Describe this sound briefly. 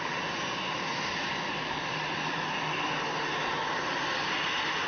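The CFM56 turbofan engines of an Airbus A320-214 running at taxi power: a steady jet whine and rumble as the airliner taxis and lines up.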